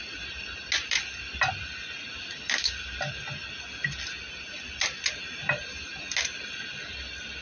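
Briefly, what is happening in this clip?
Cauliflower being broken into florets by hand with a small knife over a clay bowl: an irregular string of sharp snaps and clicks as stems are cut and florets break off and drop into the bowl.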